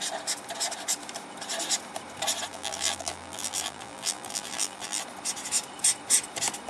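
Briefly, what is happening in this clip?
Green felt-tip marker writing on paper.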